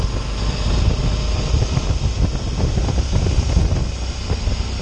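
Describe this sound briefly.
Wind buffeting the microphone over a Suzuki DL 650 V-Strom's 645 cc V-twin engine running along at road speed, the engine note rising and falling faintly beneath the wind noise.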